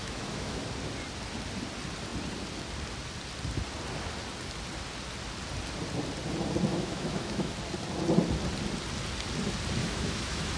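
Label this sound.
thunderstorm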